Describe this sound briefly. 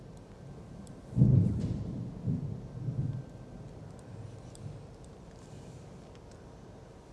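A thunder clap.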